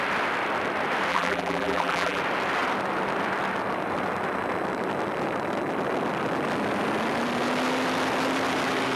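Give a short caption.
Air rushing over the onboard microphone of a Multiplex EasyStar RC glider in flight, swelling and easing.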